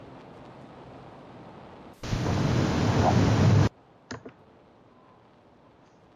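Steady hiss, broken by a much louder burst of static-like noise lasting about a second and a half, then two quick sharp clicks.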